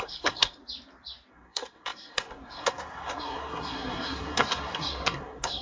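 A small bird chirping repeatedly, short high chirps about three a second, with scattered sharp clicks in between.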